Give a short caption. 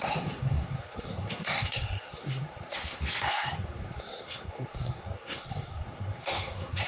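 A spoon scraping thick ground chutney out of a stainless steel mixer-grinder jar, tapping against the jar and a ceramic bowl: faint, irregular scrapes and clicks.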